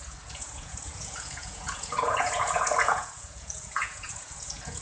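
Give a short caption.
Pieces of surmai (kingfish) coated in rava and rice flour sizzling steadily in oil on a black iron tawa, a continuous high hiss.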